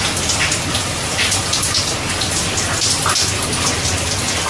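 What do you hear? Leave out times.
Rain falling, with many separate drops ticking sharply onto a corrugated roof over a steady hiss.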